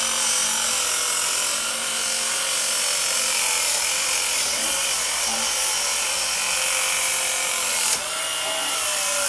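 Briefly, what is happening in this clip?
Work Sharp electric belt sharpener with a 220-grit belt running against the steel edge of a lawn mower blade, grinding the edge sharp.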